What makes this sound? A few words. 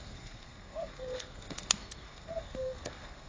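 cuckoo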